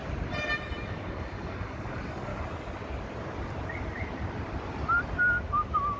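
City traffic noise heard from a high rooftop, with wind on the microphone. A short car horn toot comes about half a second in, and a few short high chirps follow later, a run of them near the end.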